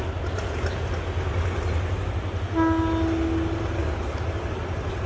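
A diesel-electric locomotive hauling passenger carriages sounds one horn blast, just over a second long, about two and a half seconds in, over a steady low rumble.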